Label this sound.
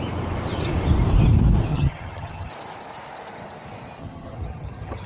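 songbird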